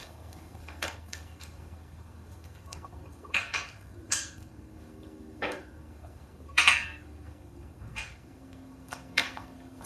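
Scattered metallic clinks and knocks of hand tools and parts against a stripped V6 engine block during teardown, about ten in all with the loudest about six and a half seconds in, over a low steady hum.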